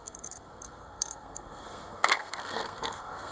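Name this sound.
screws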